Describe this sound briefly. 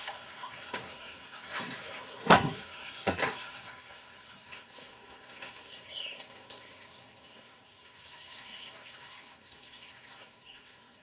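Water splashing and dripping as water spinach is washed and handled by hand, with a few louder knocks or splashes.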